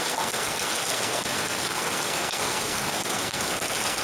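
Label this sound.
rain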